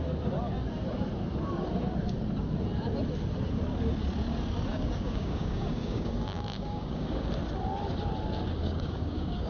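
Busy city street ambience: a steady wash of road traffic with the scattered chatter of passers-by.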